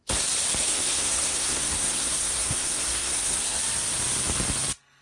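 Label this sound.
air hose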